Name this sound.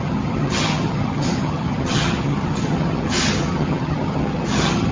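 breathing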